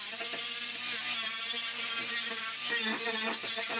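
Handheld power grinder smoothing a fresh weld seam on a steel wheel-arch repair panel, running steadily with a hissing whine whose pitch wavers as it is worked along the metal.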